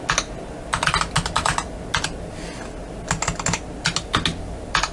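Computer keyboard being typed on: short runs of key clicks with brief pauses between them, as a command is entered.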